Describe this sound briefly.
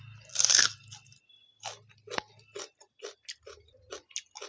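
Close-miked chewing and crunching of hand-fed mouthfuls of rice with curry, fried pork and raw red onion, in a steady run of wet, crackly chews.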